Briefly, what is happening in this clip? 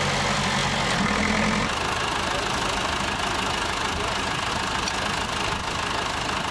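Tractor diesel engines running at a ploughing match.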